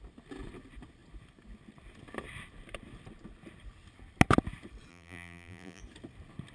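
A sailboat moving fast through choppy water in strong wind: wind on the microphone and water rushing and splashing along the hull. A cluster of two or three sharp, loud knocks comes about four seconds in.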